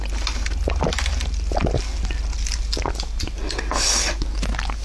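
Scattered small clicks and taps of eating and handling food at a table: a sip through a straw, then food containers being touched, with a short rustle about four seconds in. A low steady hum runs underneath.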